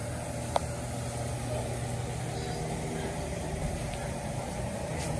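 Steady low mechanical hum and rumble, with one light click about half a second in.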